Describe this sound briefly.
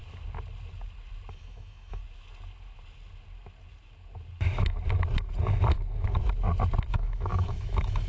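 Water rushing and splashing around a windsurf board under sail, with a low rumble and many short knocks as the board and rig move, picked up by a camera mounted at the mast foot.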